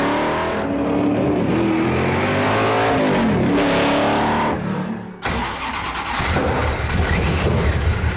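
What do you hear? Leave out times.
A first-generation Camaro's engine revs up and down hard during a smoky burnout.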